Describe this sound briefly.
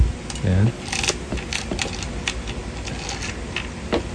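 Light, scattered clicks and taps of gel blaster parts being handled as a new spring is fitted onto its metal spring guide.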